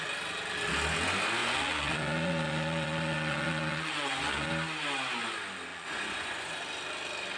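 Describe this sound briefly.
Hero Honda CBZ's single-cylinder four-stroke engine idling.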